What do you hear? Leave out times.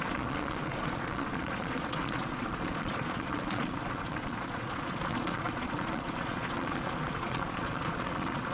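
A pot of ramyeon broth boiling steadily, a continuous bubbling hiss, with a wooden spatula stirring through the noodles at times.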